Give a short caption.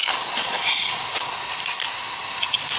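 Dry sticks and kindling being snapped and split by hand.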